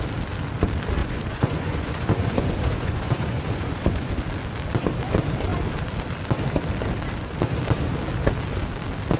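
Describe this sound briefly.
Aerial fireworks display: firework shells bursting in quick succession, many sharp bangs over a continuous rumble and crackle.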